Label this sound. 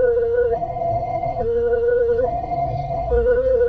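crossing alarm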